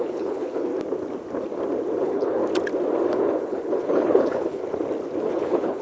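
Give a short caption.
Choppy water lapping and gurgling against a small boat's or kayak's hull, with sharp little slaps and splashes now and then.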